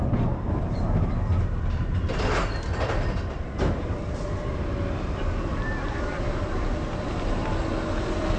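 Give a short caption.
Vekoma steel roller coaster train rolling along its track: a steady rumble of wheels on rail.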